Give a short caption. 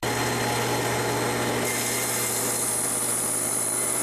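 Woodworking power machines running while milling and cutting thick maple.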